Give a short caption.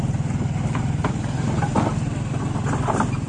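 A motorcycle engine running steadily at low revs, with irregular knocks and rattles over it.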